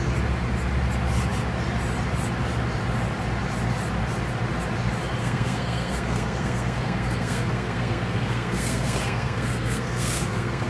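Wooden graphite pencil scratching across drawing paper in short sketching strokes, with a steady low hum underneath.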